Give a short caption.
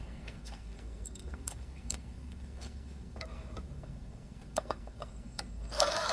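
A few light clicks of a small bolt and steel bracket being handled.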